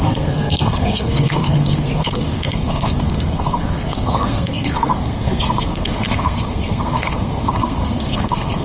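Large plastic toy building blocks clicking and knocking as they are handled and pressed together, in scattered sharp clicks, the loudest about two seconds in. Faint short chirps repeat in the background throughout.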